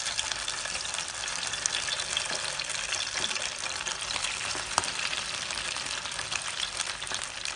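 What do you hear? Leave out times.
Marinated chicken pieces sizzling in hot oil in a frying pan as they are laid in, a steady sizzle thick with fine crackles.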